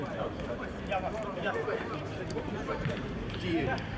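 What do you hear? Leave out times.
Men's voices talking and calling close to the microphone during a football match, with a few sudden sharp thuds of the ball being kicked.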